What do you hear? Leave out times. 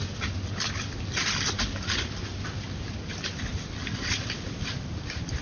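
Wolves' paws rustling and crackling in dry fallen leaves.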